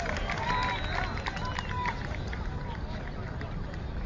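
Lacrosse players on the field shouting short calls to each other, amid scattered sharp clicks, over a steady low background rumble. The shouts and clicks thin out after about two and a half seconds.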